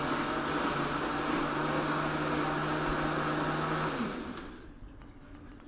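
Countertop blender motor running steadily, blending a liquid mixture of coconut water, coconut meat and sugar to fully incorporate it. It is switched off about four seconds in, and the motor winds down.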